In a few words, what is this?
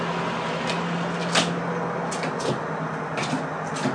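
squirrel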